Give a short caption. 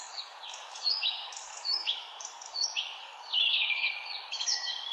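A wren singing long, fast songs of high trills and twittering notes, phrase after phrase with short pauses, over a steady background hiss.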